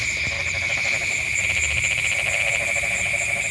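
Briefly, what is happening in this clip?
Night chorus of insects and frogs: a steady high-pitched insect trill over a rapid, pulsing frog chorus.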